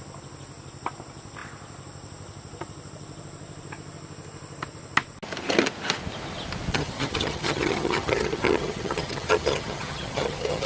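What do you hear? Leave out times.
Hammer blows on a bamboo frame.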